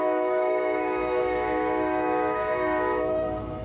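Air horn of SRY Rail Link EMD SD38AC locomotive 381 sounding one long blast, a chord of several notes held together, as it leads its train over a road crossing. The horn cuts off near the end, leaving the low rumble of the passing locomotives.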